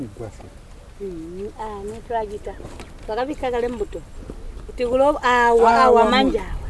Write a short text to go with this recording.
Mugande, Zubo's project officer describes where we are and introduces us to the Tuligwasye Women Group who are working at this site maintaining a garden during the rainy season. Zubo Trust recently assisted the women in the construction of a pond for fish farming. Zubo Trust is a women’s organization bringing women together for self-empowerment.